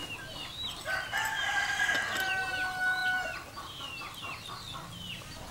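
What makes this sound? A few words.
chicken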